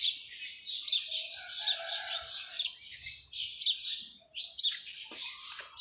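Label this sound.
birds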